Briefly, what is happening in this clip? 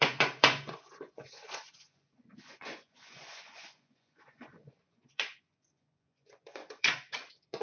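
Card boxes and a metal card tin being handled and set down on a glass counter.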